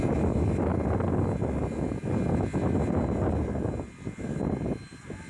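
Soo Line 1003, a coal-fired 2-8-2 Mikado steam locomotive under steam, heard at close range as a loud, steady low rumble. The rumble dips briefly about four seconds in and builds again near the end.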